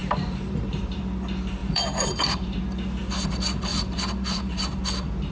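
Clay lid set onto a Yixing clay teapot with one sharp ringing clink about two seconds in. Then comes a run of quick scraping ticks, about four a second, as clay rubs on clay at the rim. A low steady hum lies underneath.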